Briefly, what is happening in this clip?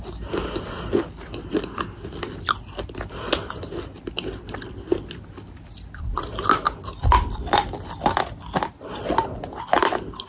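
Close-miked chewing of baked clay pieces.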